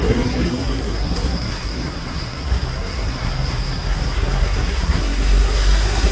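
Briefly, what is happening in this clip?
Steady low rumble of road traffic, with a thin steady high tone running above it.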